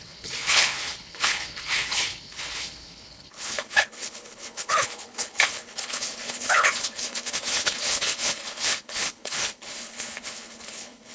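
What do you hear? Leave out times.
Scrubbing rust off a submerged cast iron table saw top in a vinegar bath: continuous irregular wet rubbing and scraping strokes on the iron, with a few short squeaks.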